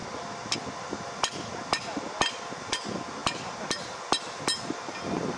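A hand hammer striking a bent steel claw from an Iseki ER470 combine on an asphalt road: about nine sharp, ringing metal blows, roughly two a second, that stop a little before the end. The claw is being hammered straight.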